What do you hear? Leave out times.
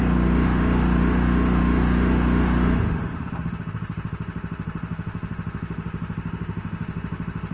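An engine running steadily.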